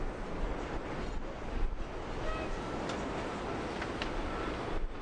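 Antonov An-124's four D-18T turbofan engines running loud as the freighter rolls out on the runway after landing: a heavy rumbling jet noise, with wind buffeting the microphone. A thin whine comes in about halfway through.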